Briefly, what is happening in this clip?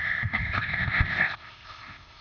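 Wind rushing over a GoPro microphone while descending a ski run.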